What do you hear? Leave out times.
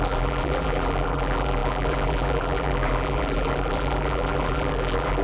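Felt-tip marker nib rubbing on brown kraft paper in many short, faint strokes, blending out shading to make it smoother. A steady low hum runs underneath.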